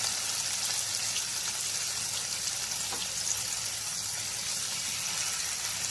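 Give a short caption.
Spice-coated paneer pieces shallow-frying in hot oil in a pan on a medium flame: a steady sizzle with a few faint crackles.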